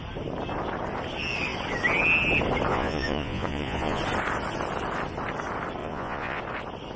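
Busy beach crowd: many overlapping voices of bathers talking and calling, with a short high-pitched shout or squeal about one and a half seconds in.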